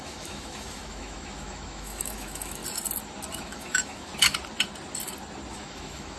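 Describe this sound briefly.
Metal chain and beads of a wire-wrapped jewellery necklace clinking as it is handled in the palms: a few short, separate jingles and ticks.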